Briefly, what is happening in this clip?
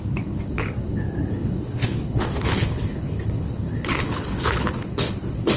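Thin plastic bag crinkling as it is opened and a flatbread is pulled out.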